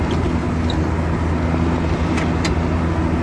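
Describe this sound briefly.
Steady low engine drone and road noise of a moving vehicle, heard from inside it as it drives along.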